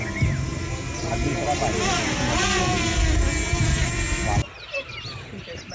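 Buzz of a small camera drone's propellers, its pitch wavering slightly, with faint voices under it. The buzz cuts off abruptly about four and a half seconds in, leaving quieter outdoor sound.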